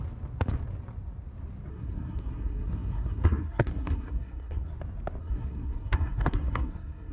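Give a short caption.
Fireworks display.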